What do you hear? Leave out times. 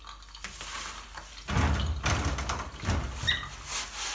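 Water dripping and wet fabric being handled as a soaked Sealskinz waterproof sock is peeled off a foot in a shower tray.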